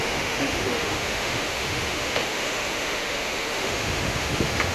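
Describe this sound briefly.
Wind.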